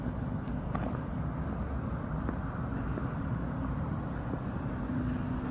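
Steady low rumbling background noise with a faint steady hum, and a single sharp click about half a second in.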